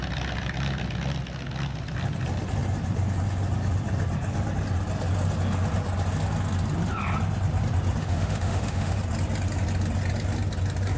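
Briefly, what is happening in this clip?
Engines of old cars and trucks rolling past at low speed, a deep steady engine note.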